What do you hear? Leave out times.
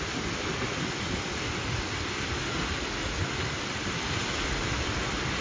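Wind buffeting the microphone over the steady rush of Selvallafoss waterfall.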